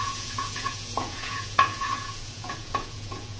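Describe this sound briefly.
Food frying and being stirred in a pan.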